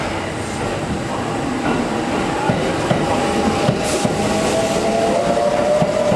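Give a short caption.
Kintetsu 1259 series and 2410 series electric trains pulling out of a station and passing close by: a rising whine as they accelerate over the rumble and clack of wheels on rail joints, easing off as the last car goes by.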